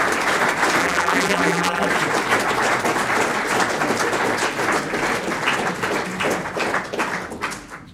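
Audience applauding, a dense spread of hand claps that thins to a few separate claps and fades away near the end.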